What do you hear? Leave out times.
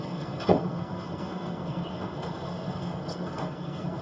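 Steady low mechanical hum.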